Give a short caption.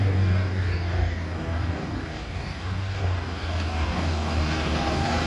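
Tata Safari SUV engines revving up and down as they drive in two-wheel drive along a muddy, waterlogged track, with tyres churning through mud and water.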